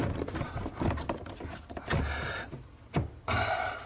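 Handling noise from work in a stripped car trunk: several sharp knocks and two short scraping rustles as trunk trim and old audio wiring are pulled at by hand.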